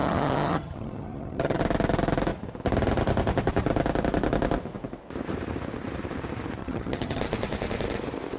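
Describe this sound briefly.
Automatic weapon fire.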